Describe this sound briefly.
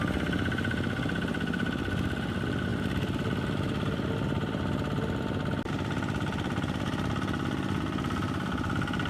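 The single-cylinder diesel engine of a two-wheel walking tractor runs steadily under load, pulling its cage wheels through deep paddy mud.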